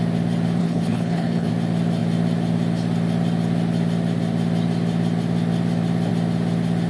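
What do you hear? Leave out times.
A steady, low machine hum that holds one unchanging pitch throughout.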